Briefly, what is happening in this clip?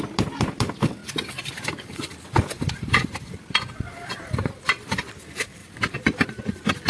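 Steel tyre levers clinking and scraping against a tractor's steel wheel rim as the tyre bead is pried off. The metal knocks come at irregular intervals, with a few much louder strikes.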